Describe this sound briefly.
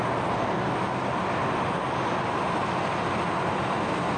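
Twin jet engines of a taxiing Boeing 737 running at low power.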